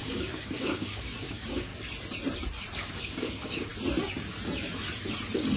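Pigs grunting in short, repeated grunts as they feed together, with high chirping calls over them.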